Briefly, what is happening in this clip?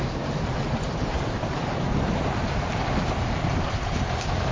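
Steady wind noise on the microphone over the wash of ocean surf.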